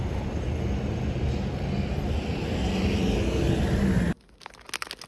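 Steady low rumble of street traffic with a vehicle engine humming close by. About four seconds in it cuts off abruptly to a quiet room where a plastic wrapper crinkles in someone's hands.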